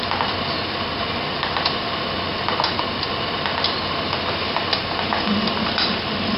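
Computer keyboard keys pressed slowly one at a time, typing a password and confirming it with Enter: faint single clicks about a second apart.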